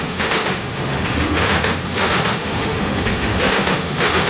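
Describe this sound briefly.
Freight cars of a long mixed freight train rolling past close by: a steady rumble of the cars, with the steel wheels clicking over the track again and again in uneven bunches.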